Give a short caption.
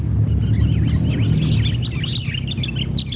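Sooty-headed bulbuls calling: three spells of rapid chirps with short gaps between them, over a steady low rumble.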